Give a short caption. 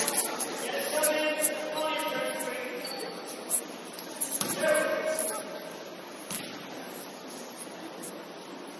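Indistinct voices calling out across a large, echoing gymnasium during a basketball game.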